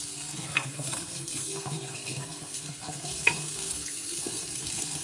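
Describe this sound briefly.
Bathroom tap running into a sink while cold water is splashed on the face, a rinse after the shave.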